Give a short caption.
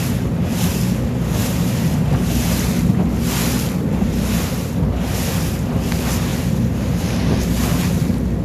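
Wind buffeting the microphone over the low drone of a small boat under way.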